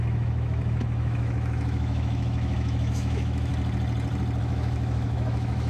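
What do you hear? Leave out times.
Abra water taxi's inboard diesel engine running with a steady, low drone, heard from aboard the boat.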